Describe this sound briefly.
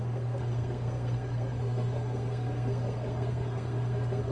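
Steady low machinery hum from the shop.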